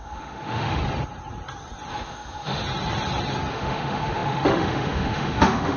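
Laser tube cutting machine feeding a steel tube forward through its chuck between cuts: the machine runs steadily with a constant hum and a rumble of metal moving. Two sharp metallic knocks come in the second half.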